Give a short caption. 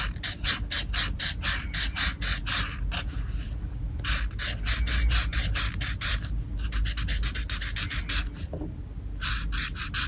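Art marker tip scratching across colouring-book paper in runs of quick back-and-forth strokes, with short pauses between the runs.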